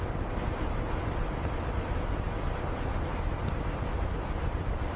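Steady rushing rumble of industrial freezer fans and machinery, a dense noise heaviest in the low end with no distinct rhythm.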